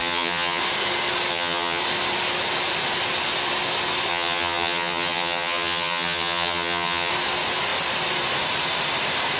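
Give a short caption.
Milwaukee wall-mounted core drill running steadily as it bores into the wall: a loud, even motor noise that does not change.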